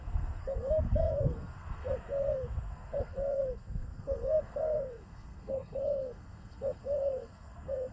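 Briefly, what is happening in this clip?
Spotted dove cooing over and over in a steady series of low coos, the calling of a decoy set out to lure a wild dove.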